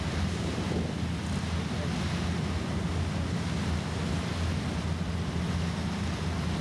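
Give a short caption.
Boat engine running at a steady low drone, with wind buffeting the microphone and water rushing past the hull.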